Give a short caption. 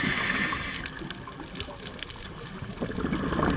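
A scuba diver breathing through a regulator underwater.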